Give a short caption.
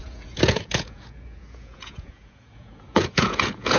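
Small toy cars clicking and clattering as they are handled, knocking against each other and a hard surface.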